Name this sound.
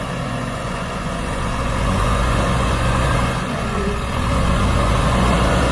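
backhoe loader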